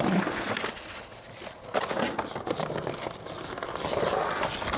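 Skateboard wheels rolling on concrete, with a sharp clack of the board about two seconds in and a few lighter knocks after it.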